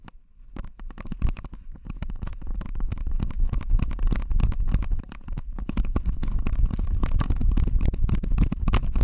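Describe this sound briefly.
Rumbling, rubbing and knocking from a Xiaomi Yi action camera strapped to a running French bulldog's harness: the camera and its mount jostle and buffet as the dog moves.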